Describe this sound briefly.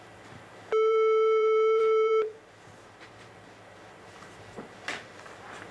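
Telephone ringback tone of a transferred call ringing through.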